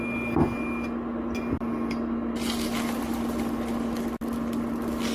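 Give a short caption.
Egg-coated sausage slices frying in oil in a non-stick frying pan.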